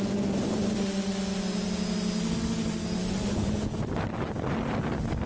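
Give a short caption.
Multirotor drone's electric motors and propellers humming steadily, heard from a camera on the aircraft; the pitch wavers briefly as the throttle changes.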